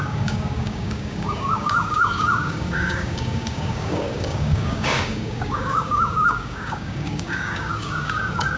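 Birds calling in four short bouts of wavering calls, each about a second long, with a few sharp clicks of a hen's beak pecking grain from a metal dish.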